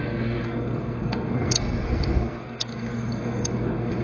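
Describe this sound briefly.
Bolt being started by hand in an electric ATV's front brake caliper: a few faint metallic clicks and taps over a steady low hum.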